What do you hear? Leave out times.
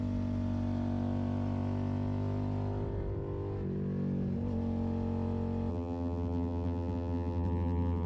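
Suzuki SV650 V-twin motorcycle engine running under way.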